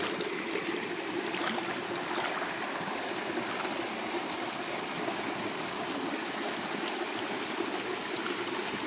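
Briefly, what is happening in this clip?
Shallow stream running and trickling steadily over rocks, with splashing from a hand net being swept through the water and a person wading.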